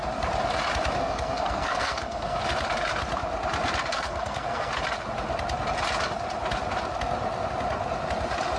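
Concrete mixer running steadily on a road-building site, its engine giving a constant drone while gravel and cement churn in the drum with irregular crunching and clattering about once a second.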